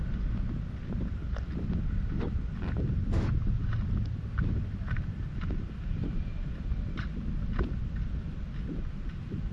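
Footsteps on a dirt path through grass, one or two steps a second, over a low rumble of wind on the microphone.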